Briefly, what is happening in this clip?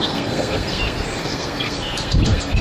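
Small birds chirping and twittering in quick high runs, over a faint low rumble with a few short gusts.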